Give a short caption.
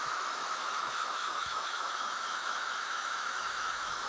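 Loud, steady hiss of gas escaping under pressure close to the microphone, even in level throughout.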